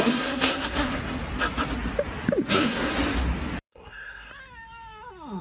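Two cats fighting: a loud rough scuffling noise with a couple of brief squeals, which cuts off suddenly. Then a cat's long yowl that drops steeply in pitch into a low, drawn-out growl.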